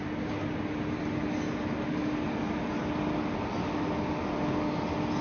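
Indian Railways WAP-4 electric locomotive passing slowly. It gives a steady hum holding one low tone over a broad, even rumble.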